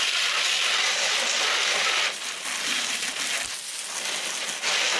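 Water spray thrown off the spinning tires of an RC monster truck, a steady rain-like hiss that drops back a little past two seconds in and swells again near five seconds.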